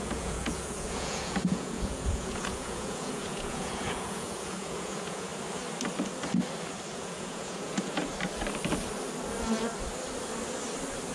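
Honeybees buzzing around an opened hive, a steady hum. A few light knocks from the hive frames being handled, the loudest about six and a half seconds in.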